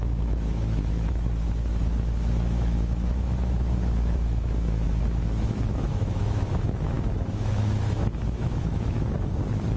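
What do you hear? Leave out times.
Tarot quadcopter's four electric motors and propellers whirring steadily, heard up close from the onboard camera, with several held tones that shift slightly in pitch as the craft holds position.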